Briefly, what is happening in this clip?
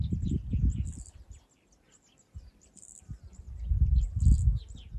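Many small birds chirping in a busy chorus, over a low, uneven rumble that swells and fades, like wind buffeting the microphone.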